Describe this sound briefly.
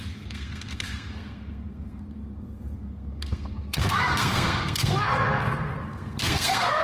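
Kendo sparring with bamboo shinai: a few light shinai taps.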